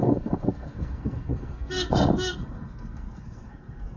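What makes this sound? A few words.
car horn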